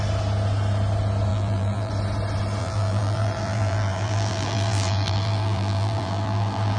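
4x4's engine running steadily, a constant low drone that holds the same pitch throughout.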